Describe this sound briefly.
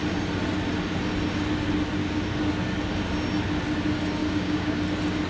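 Steady mechanical drone with a constant hum, from the parked Airbus A300-600ST Beluga and the ground equipment at its open nose, with a few faint ticks.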